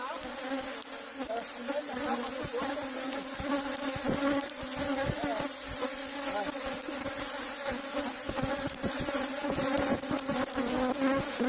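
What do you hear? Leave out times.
Honeybee colony buzzing at an opened wooden box hive: a steady, many-bee drone, with scattered knocks as the hive lid and frames are handled.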